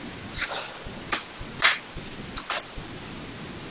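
A handful of faint, sharp clicks from computer keyboard keys being pressed, spaced irregularly over a low room hiss.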